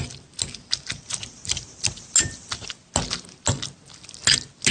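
Metal fork mashing cooked pumpkin in a bowl. The fork clicks against the bowl about three times a second, unevenly spaced, with soft squishing in between.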